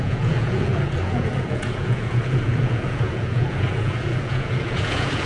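A steady low mechanical rumble, with a short burst of hiss about five seconds in.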